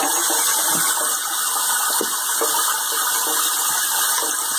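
Kitchen sink faucet spraying steadily into a basin of bathwater, with light splashing from a baby's hands in the water.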